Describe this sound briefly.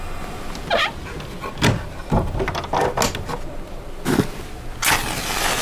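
A few small clicks and knocks from hands handling something.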